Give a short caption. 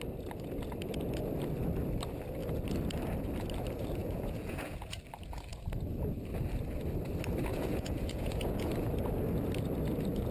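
Mountain bike riding over a trail: a steady rumble of tyres and wind on the GoPro's microphone, with scattered clicks and rattles from the bike.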